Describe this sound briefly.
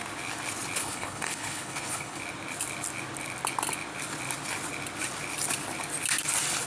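Scattered light clicks and clinks of metal binder clips and a zipper pull being handled while fabric lining is smoothed and clipped in place.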